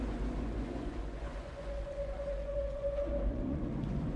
Venise, Italie - Vaporetto from Murano
On the Vaporetto between Murano and Venice, Zoom H6